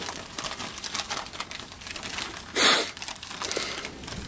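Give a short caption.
A countdown gift bag and its paper contents crinkling and rustling as a child opens it.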